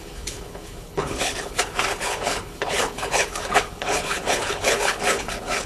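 A metal utensil stirring and scraping around the bottom of a saucepan of melting butter, sugar, milk and chocolate stout, in quick repeated rasping strokes that start about a second in: the gritty scrape of sugar not yet dissolved.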